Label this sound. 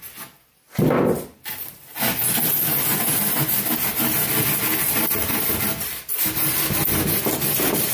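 hand saw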